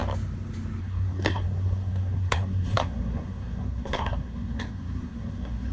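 Plastic balls in a cat's three-tier track ball toy clicking against the plastic as a cat paws them round, about five light clicks spread over a few seconds, over a steady low hum.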